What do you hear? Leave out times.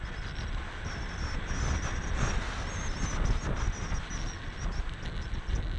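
Wind buffeting the microphone of a camera riding on a ParkZone T-28 Trojan foam RC plane, a heavy, uneven rumble that swells and fades. Over it runs the thin high whine of the plane's electric motor and propeller, wavering up and down in pitch.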